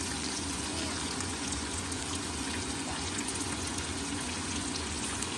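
Long beans, onion and wood ear mushroom sizzling in hot oil in a wok: a steady frying hiss with scattered small crackles, over a steady low hum.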